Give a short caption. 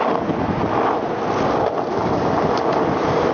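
Skateboard rolling on concrete and pavement: a steady gritty rumble of the wheels, broken by many sharp clacks of the board popping, hitting and landing.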